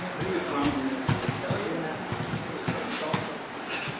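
Indistinct voices of people talking in the room, with a string of dull thumps and scuffles from two grapplers moving on foam mats, clustered from about a second in.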